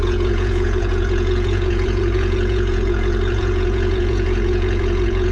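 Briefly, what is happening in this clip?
MerCruiser 5.7 V8 sterndrive engine idling steadily at operating temperature on a flush muff while descaling fluid is drawn through its cooling system.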